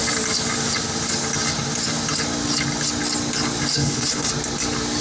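Metal spoon stirring cucumber pieces and shrimp in a hot metal pan of frying masala: many quick irregular scrapes and clicks of spoon against pan, denser near the end, over a steady sizzle.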